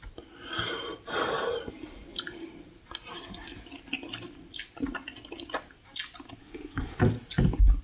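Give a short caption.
A person eating noodles with a fork.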